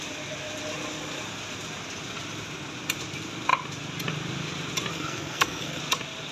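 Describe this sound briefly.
Cleaver chopping roast duck on a thick round wooden chopping block.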